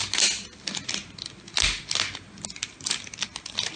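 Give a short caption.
Gold 3x3 mirror cube being speed-solved by hand: its plastic layers turn fast in rapid, irregular clicks and clacks, with a few dull knocks mixed in.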